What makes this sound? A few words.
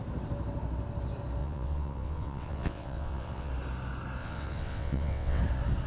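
camera shutter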